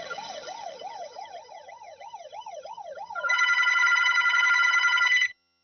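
A police siren wailing rapidly up and down and fading away, then an old-fashioned telephone bell ringing loudly for about two seconds before cutting off suddenly.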